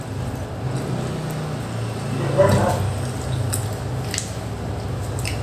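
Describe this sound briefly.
Chewing and wet mouth sounds of people eating pizza: scattered smacks and clicks over a steady low hum.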